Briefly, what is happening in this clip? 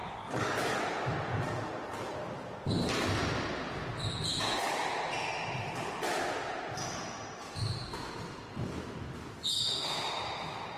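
Squash rally.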